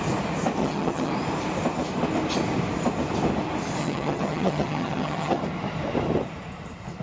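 KRL Commuter Line JR 205-series electric train passing close by, with continuous wheel-on-rail running noise. The sound drops off suddenly about six and a half seconds in.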